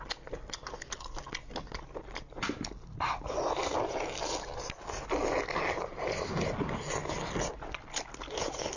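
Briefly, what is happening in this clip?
Close-miked eating sounds: wet chewing, biting and lip-smacking, with many small clicks from mouths and food.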